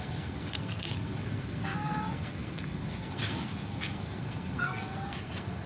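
A cat meows twice, two short calls about three seconds apart, with a few brief soft clicks between them over a low steady background rumble.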